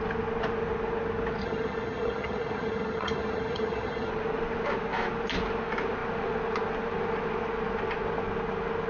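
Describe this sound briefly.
Steady low hum of the indoor range at one pitch, with a few light clicks of a Sharps .45-70 rifle being handled.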